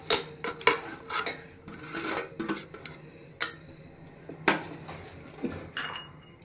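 Chopped mustard greens being pushed into a metal pressure cooker by hand: rustling leaves with light knocks and clinks against the pot, including two sharper clicks around three and a half and four and a half seconds in, then quieter near the end.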